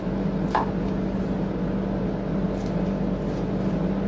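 Steady low room hum with a faint hiss, broken by one brief light click about a second in.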